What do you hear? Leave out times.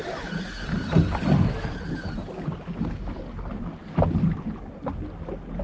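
Open-water boat sounds: wind and water against a small boat's hull, with a few light knocks.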